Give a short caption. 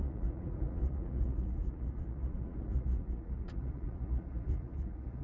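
Steady low rumble of a car driving on a paved highway, heard from inside the cabin: tyre, road and engine noise.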